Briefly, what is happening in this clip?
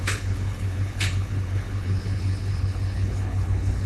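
Steady low background hum, like a fan or air conditioner.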